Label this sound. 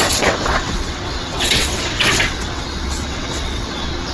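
paper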